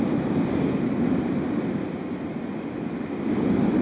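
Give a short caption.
LectroFan noise machine playing a steady, deep rushing noise more like brown noise than white.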